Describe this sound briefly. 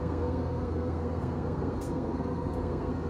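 Steady in-flight cabin noise of an Airbus A321 airliner: a constant drone of engines and rushing airflow.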